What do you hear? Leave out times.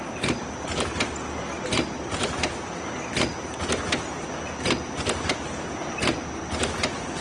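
Automatic hook-type box cartoning machine running.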